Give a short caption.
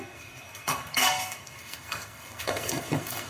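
A metal spoon clinking against an aluminium pressure cooker pot a few times, irregularly spaced.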